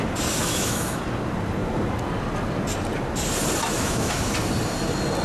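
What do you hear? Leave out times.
Kawasaki R62 subway train standing at the platform with its doors closed.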